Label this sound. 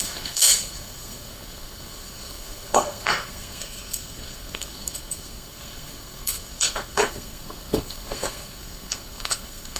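cordless drill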